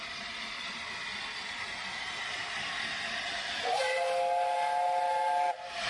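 A Peppercorn A1 4-6-2 steam locomotive approaching with a steady hiss that grows louder, then sounding its chime whistle about three and a half seconds in: three notes held together for nearly two seconds, cut off sharply.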